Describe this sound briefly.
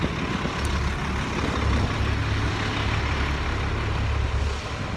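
Steady rushing ride noise as a mountain board rolls along pavement.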